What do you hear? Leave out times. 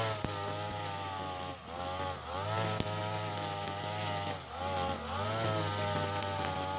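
Mitsubishi TU33 two-stroke backpack brush cutter running at high revs while cutting tall grass.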